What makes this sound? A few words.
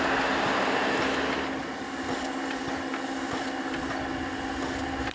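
steam locomotive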